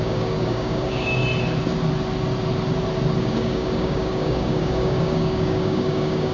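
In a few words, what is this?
mechanical hum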